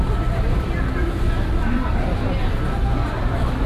文心第一黃昏市場, Nantun Dist., Taichung City - walking in the Evening Market
walking in the Evening market, Traffic sound
Nantun District, Taichung City, Taiwan